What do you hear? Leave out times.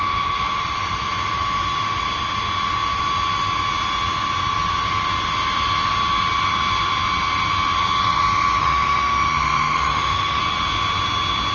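Boeing B-52's eight Pratt & Whitney TF33 turbofan engines running at taxi power: a steady high-pitched whine over an even rush of jet noise.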